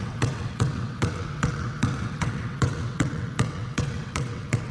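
Basketball dribbled one-handed on a gym floor in a steady rhythm of about two and a half bounces a second. It is a front V dribble, the ball pushed side to side from outside to inside of the hand.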